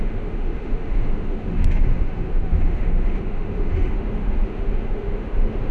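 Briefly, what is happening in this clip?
Ride noise inside a moving Ikarus 412 trolleybus: the electric drive's hum and whine shift in pitch with speed over a steady road rumble, with scattered rattles from the body and fittings.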